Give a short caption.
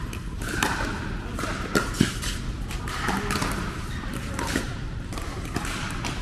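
Pickleball paddles hitting a plastic pickleball in a fast rally.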